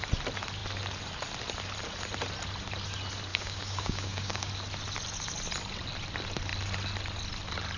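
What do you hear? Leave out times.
Rain falling on the water and the boat, heard as a steady hiss with many small drop ticks, over a steady low hum.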